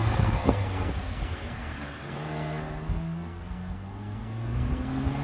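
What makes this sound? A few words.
truck engine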